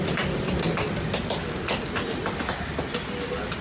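Steady rain hiss with irregular sharp ticks of single raindrops, about three a second, during a thunderstorm.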